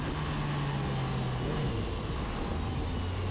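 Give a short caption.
Motorcycle riding at road speed: a steady engine note under a constant rush of wind over the microphone.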